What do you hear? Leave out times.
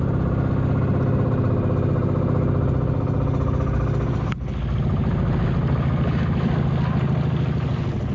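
Inboard engine of a motorized outrigger boat (bangka) running steadily under way.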